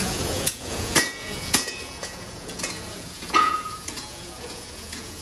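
Metal cooking utensils striking steel karahi woks: three sharp metallic clanks, the last and loudest ringing on briefly, over a frying sizzle that drops away after about a second.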